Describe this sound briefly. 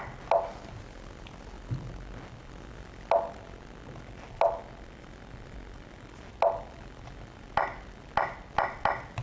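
Lichess move sounds from the computer during a fast bullet chess game.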